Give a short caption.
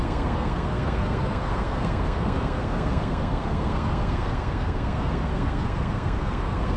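Steady road and wind noise of a car driving at speed, an even rumble and rush with no change in pace.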